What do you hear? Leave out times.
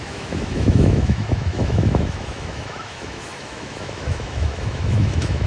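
Wind buffeting the microphone.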